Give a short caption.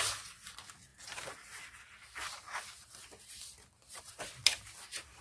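Paper pages of a handmade junk journal rustling as they are turned one after another: a string of faint, soft swishes with an occasional light tick.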